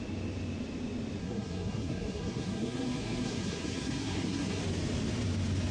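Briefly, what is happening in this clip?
Norfolk Southern diesel locomotives approach and pass with a freight train, their engine drone building.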